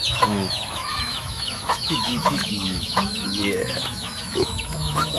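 Chickens clucking, with a steady stream of short, high, falling chirps.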